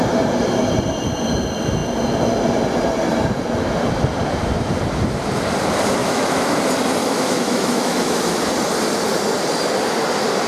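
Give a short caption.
Passenger train coaches rolling past at close range, wheels running on the rails, with thin high squeals from the wheels coming and going.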